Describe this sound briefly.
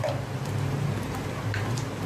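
Thick curry gravy starting to simmer in a kadhai, with scattered soft pops and ticks of bursting bubbles over a low steady hum.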